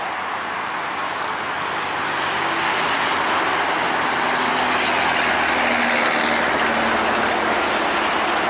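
McDonnell Douglas MD-11F trijet's three turbofan engines at takeoff thrust through the takeoff roll and rotation: a loud, steady jet roar that swells about one and a half seconds in and stays high.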